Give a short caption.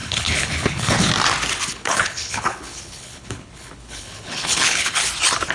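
Pages of a picture book being flipped and turned by hand, paper rustling in two spells.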